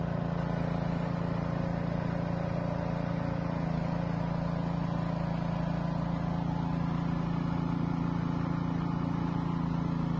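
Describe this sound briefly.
Small petrol engine running steadily under load, driving a fish-feed pellet machine that is extruding pellets from a dry fish meal and rice bran mix.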